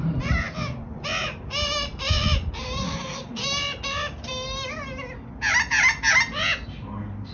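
Australian magpies calling from a roof: a run of short, wavering warbled calls about two a second, with a few louder, harsher calls about five and a half seconds in, stopping about six and a half seconds in.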